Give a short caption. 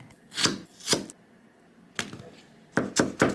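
Kitchen knife finely slicing myoga (Japanese ginger buds) on a plastic cutting board.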